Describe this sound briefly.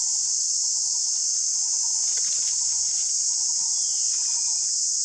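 Loud, steady, high-pitched buzzing of an insect chorus, with a lower note pulsing evenly beneath it and scattered short falling chirps.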